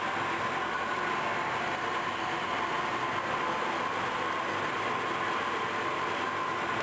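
A machine running steadily: an even rushing mechanical noise with a constant whine, no change in speed.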